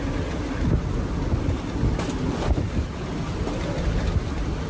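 Hurricane-force wind driving heavy rain, buffeting the microphone in a steady loud rush. A couple of sharp knocks come about halfway through.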